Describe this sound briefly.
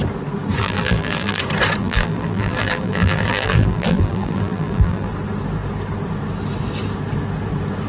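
Handling noise of small objects.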